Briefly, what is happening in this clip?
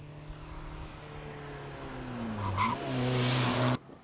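Audi A3 autoslalom car driven hard through a cone course, its engine revving up and dropping back again and again through gear changes and lifts between the cones, with tyre squeal on the tarmac.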